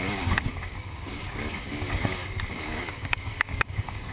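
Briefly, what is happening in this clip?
KTM 300 EXC two-stroke dirt bike engine being ridden on a trail, revs climbing and dropping repeatedly as the rider accelerates and backs off, over a low rumble of wind and the clatter of the bike over rough ground.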